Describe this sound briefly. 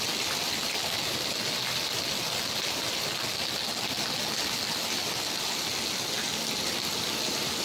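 Heavy rain falling steadily, with runoff water pouring off a roof edge and splashing onto the wet ground.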